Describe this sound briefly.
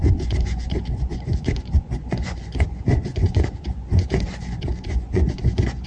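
Pen nib writing Chinese characters on paper: an irregular, unbroken run of short scratching strokes as each character is formed.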